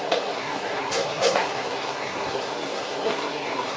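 Cabin noise aboard a Volvo Olympian double-decker bus on the move: a steady rumble of engine and road noise, with a few short clicks or rattles.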